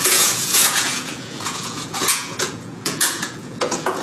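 A rigid plastic clamshell package holding a new toilet flapper is pried open and handled, giving irregular crackles and snaps of stiff plastic in several runs.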